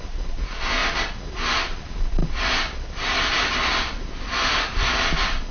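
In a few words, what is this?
breathing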